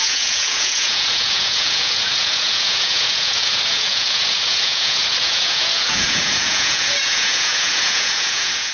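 Heavy rain pouring steadily, an even hiss of rain falling on a wet street. A brief low rumble comes about six and a half seconds in, and the sound fades out at the end.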